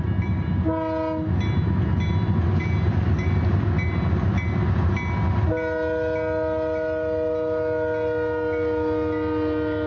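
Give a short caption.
BNSF freight diesel locomotives sounding their multi-note air horn in the grade-crossing pattern.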